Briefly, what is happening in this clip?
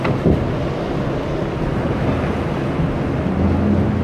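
Powerboat engines running as boats cross rough inlet surf, with waves breaking and wind noise on the microphone.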